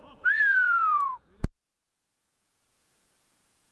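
A single whistled note, about a second long, sliding steadily down in pitch. A sharp click follows, and the sound then drops out to a faint hiss.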